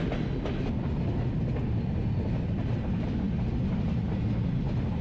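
Passenger train running along the track, heard at an open coach door: a steady rumble of wheels on rail, with a few short clicks.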